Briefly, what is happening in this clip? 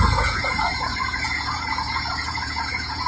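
Fire engine running at idle.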